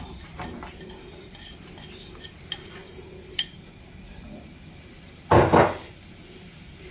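Diced raw potatoes poured from a ceramic bowl into a nonstick frying pan, with soft rustling and a few light clicks of the bowl on the pan. About five seconds in comes a sharp double clatter of dishware, the loudest sound.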